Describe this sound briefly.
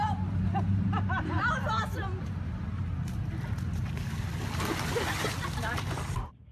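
Outdoor water-slide ambience: a steady rush of running water with a low hum, and distant voices calling now and then.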